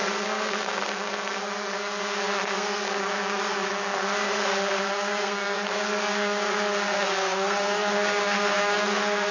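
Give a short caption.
DJI Mavic 2 Pro quadcopter's motors and propellers humming steadily in flight, heard from right on top of the drone, with a hiss of rushing air.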